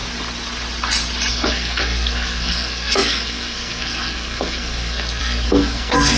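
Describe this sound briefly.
Wooden spatula stirring and scraping chopped shrimp in a stainless steel wok, with irregular clicks of the spatula against the metal over a steady frying sizzle.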